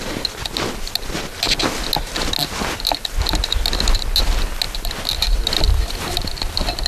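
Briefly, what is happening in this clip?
Footsteps crunching through snow at a steady walking pace.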